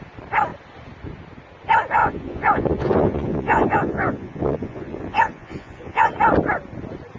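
Pug barking repeatedly in short calls, which come in quick clusters of two or three.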